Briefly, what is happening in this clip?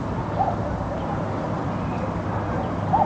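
A bird calling.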